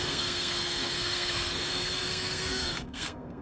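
DeWalt cordless drill boring a quarter-inch sap-tap hole into a Manitoba maple trunk: a steady motor whine that winds down a little over two and a half seconds in, then spins up again at the very end.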